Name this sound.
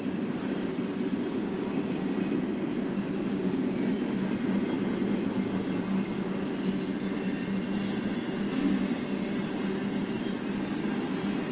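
freight train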